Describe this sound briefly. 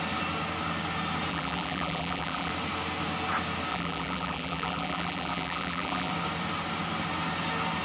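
Sawmill band saw running steadily, a dense mechanical noise with steady tones, with a few sharp knocks of timber being handled.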